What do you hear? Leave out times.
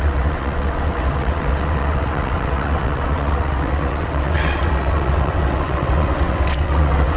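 Freight train's lash-up of diesel locomotives (BNSF, ex-Santa Fe and Soo Line units) passing on an overpass, engines running with a heavy low rumble and wheels clicking on the rails.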